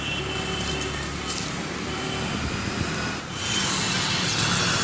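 Road traffic noise: a motor vehicle running close by with a steady low rumble that fades about two and a half seconds in.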